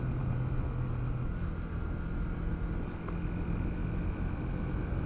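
Yamaha YB125SP's single-cylinder 125 cc engine running steadily while under way, with wind rushing on the bike-mounted microphone. Its tone steps up in pitch about one and a half seconds in.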